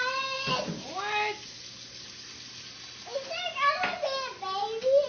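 A toddler's high-pitched wordless calls, several of them, rising and falling, over a kitchen tap running into the sink. The tap comes on just after the start.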